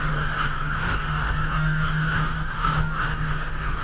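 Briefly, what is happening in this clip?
Mazda MX-5's four-cylinder engine running steadily at cruising speed, mixed with wind rush and tyre noise as picked up by a camera mounted on the bonnet.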